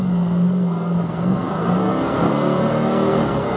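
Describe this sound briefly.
Square-body GMC pickup truck's engine running hard under load as it drags a weight-transfer pulling sled.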